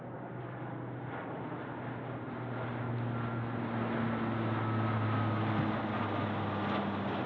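C-130 Hercules four-engine turboprop flying overhead: a steady propeller drone that grows louder as the plane approaches, peaking about five seconds in, with the higher tone dipping slightly in pitch as it passes.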